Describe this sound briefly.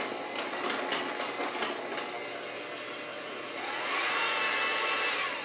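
Electric hand mixer running, its beaters churning thick banana muffin batter with pecans and clicking against the glass bowl.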